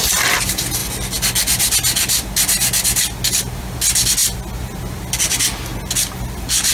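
Sanding stick rubbed in quick back-and-forth strokes over a small plastic model-kit part, cleaning up the part after it was cut from the sprue. The strokes come in short runs, several a second at their quickest, with pauses between runs.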